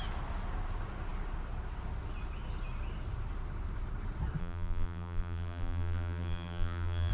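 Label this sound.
car wind noise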